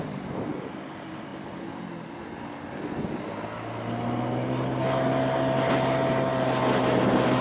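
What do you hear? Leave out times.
Small motorbike engine running while riding.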